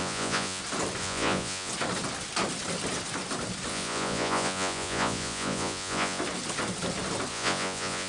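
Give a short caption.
Steady rain on a corrugated tin roof: an even hiss with frequent sharp taps of drops striking the metal. Birds call in the background.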